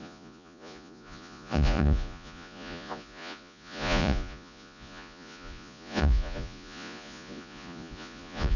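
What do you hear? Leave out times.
Scattered dull thuds and knocks of heavy wooden logs being handled as a log post is stood up and set in place, about seven in all.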